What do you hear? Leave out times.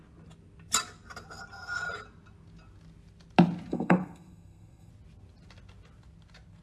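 Sharp metallic clinks and taps of steel parts and a steel rod against the pump shaft and housing while a pump's mechanical shaft seal is worked off by hand, over a faint steady hum.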